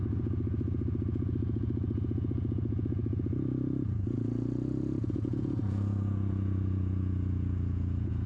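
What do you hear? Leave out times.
Single-cylinder four-stroke engine of an MRF 160RC-Z pit bike under way, heard from the rider's seat.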